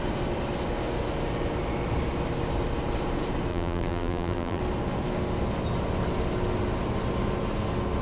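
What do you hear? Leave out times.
Nose Electric Railway 1700 series commuter train arriving at its terminus, heard from inside: a steady hum of the train's running gear and equipment.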